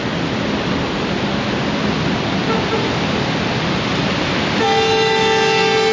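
Heavy rain pouring steadily; about four and a half seconds in, a vehicle horn sounds one long steady honk lasting about a second and a half.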